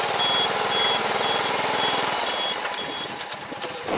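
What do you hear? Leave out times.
Tractor engine running steadily while it pulls a fertilizer applicator through a tilled field.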